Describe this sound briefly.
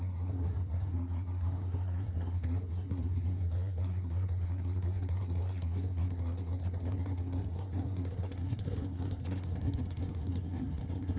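Drag-race Chevrolet Cavalier's engine running loud and steady at idle, with a deep low rumble.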